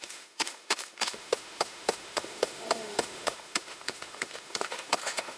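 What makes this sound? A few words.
digging stick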